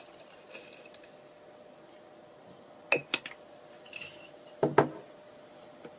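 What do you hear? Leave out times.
Small hard embellishments, buttons among them, clinking and rattling against one another and a container as they are picked through.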